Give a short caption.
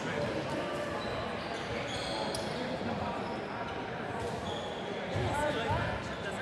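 Echoing sports-hall ambience during a volleyball match: indistinct voices of players and spectators, short squeaks of shoes on the court floor, and a few thuds of a ball bouncing.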